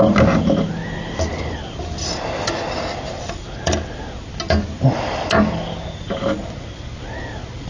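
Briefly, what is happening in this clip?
A metal spatula and a burnt mSATA SSD circuit board knocking and scraping against wooden boards as the board is slid off onto the wood.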